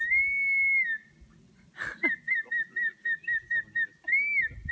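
A person whistling clear notes: one long held note, then after a sharp click about two seconds in, a quick run of short repeated notes, about five a second, ending in a few rising-and-falling notes.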